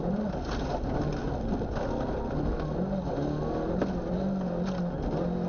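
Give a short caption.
Volvo 940 rally car's engine heard from inside the caged cabin, its pitch rising and falling again and again with throttle and gear changes, over the continuous rumble of tyres on gravel with occasional stone clicks.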